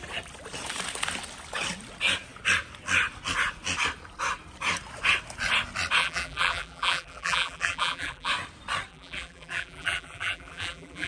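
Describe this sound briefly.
Pit bulls swimming in a pool: a dog whimpering amid water splashing.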